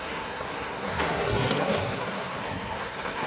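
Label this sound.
waves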